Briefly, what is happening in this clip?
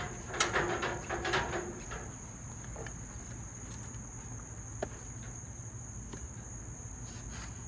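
Crickets chirring in a steady, high, continuous tone.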